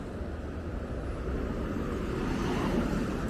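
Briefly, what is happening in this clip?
Road traffic.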